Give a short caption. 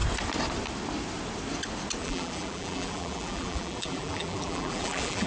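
A few scattered small clicks and taps of a screwdriver working on a motorcycle carburettor, with quiet between them.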